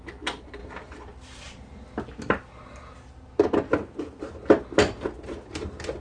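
Small metal screws clicking as they are handled, then a hand screwdriver driving screws into the plastic back cover of a 1965 GE black-and-white TV. The driving is a rapid run of clicks and scrapes from about three seconds in.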